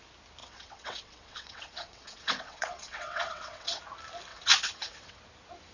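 Irregular crunching and clicking, a dozen or so sharp short sounds at uneven spacing, the loudest about three-quarters of the way through.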